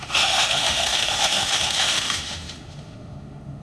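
Ice cubes rattling in a plastic cup of iced latte, a dense crackly clatter that lasts about two seconds and then dies away.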